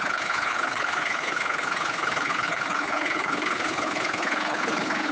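Land Rover 88 Series III's reconditioned engine idling steadily.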